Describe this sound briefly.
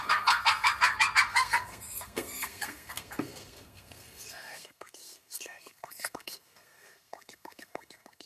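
Hyena cub calling.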